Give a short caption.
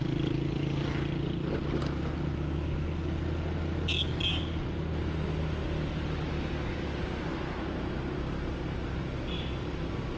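149cc Kavan S scooter's single-cylinder engine running steadily at low riding speed, a low drone mixed with the rumble of surrounding city traffic.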